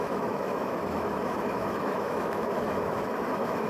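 Steady low background noise, an even rushing hiss with no distinct events.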